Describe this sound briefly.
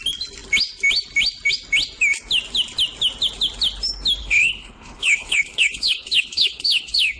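A 120-year-old mechanical singing-bird movement running: its bellows-blown whistle imitates birdsong in fast trills of repeated chirps and rising and falling glides. The phrases are broken by short pauses.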